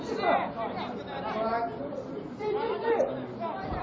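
Indistinct chatter of several voices, with no clear words.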